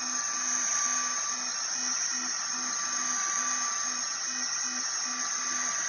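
Sculpfun S30 Pro laser engraver running: its stepper motors give a low buzz that starts and stops about two to three times a second as the head makes short moves, over a steady hiss from the air assist.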